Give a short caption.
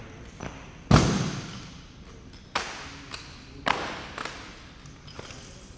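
Rifle drill: a rapid string of sharp clacks and slaps as rifles are spun, tossed and caught by hand, with a metallic ring after many of them, echoing in a large hall.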